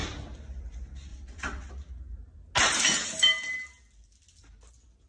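A large sheet of glass lying flat on a concrete floor shatters about three seconds in: one sharp crack and crash, then about a second of shards clinking and ringing.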